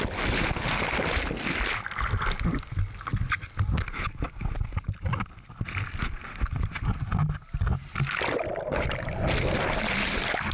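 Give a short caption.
Surf and splashing water picked up by a board-mounted action camera at water level: breaking waves and churning whitewater, with many low thumps and buffeting as water slaps the camera.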